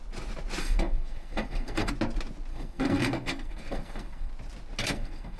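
Light metal knocks and clicks of a Winnerwell Fastfold titanium tent stove and its stovepipe being set down and fitted into place. The sharpest clicks come near the end.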